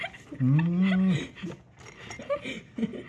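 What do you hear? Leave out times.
A man's long closed-mouth "mmm" of relish while chewing cucumber slices.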